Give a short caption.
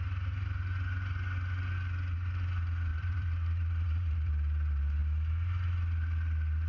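Ducati 900 SS air-cooled L-twin engine running at low road speed, heard from the rider's seat. Its note changes a few times as the throttle opens and closes.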